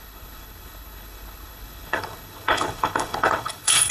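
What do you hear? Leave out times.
Small steel bearing puller and metal parts being handled.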